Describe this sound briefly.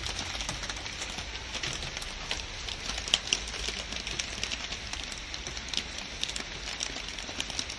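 Steady rain falling on garden leaves and grass: a dense, even patter of many small drops ticking on the foliage.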